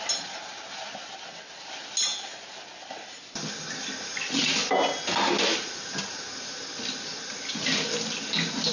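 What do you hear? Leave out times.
Washing up at a kitchen sink: dishes knock and clatter.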